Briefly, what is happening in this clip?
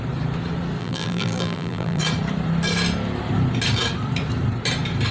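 Eating at a table: chewing and mouth sounds over boiled pork eaten by hand, with scattered clicks and clinks of cups, spoons and dishware over a steady low hum.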